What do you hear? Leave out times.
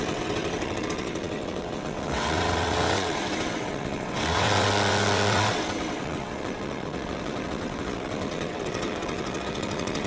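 Chainsaw running while the top of a beech tree is cut out.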